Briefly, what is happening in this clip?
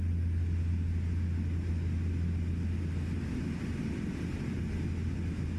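A de Havilland Twin Otter's twin PT6A turboprop engines and propellers in cruise, heard inside the cabin as a loud, deep, steady drone.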